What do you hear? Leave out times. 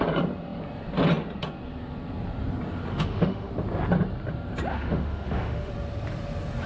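Many irregular metal clanks and knocks over a steady low engine rumble: straps and winches being worked while a load is secured on a flatbed trailer.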